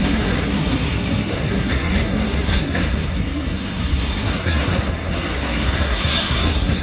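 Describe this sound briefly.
Freight train wagons rolling past, a steady low rumble with wheels clattering over rail joints.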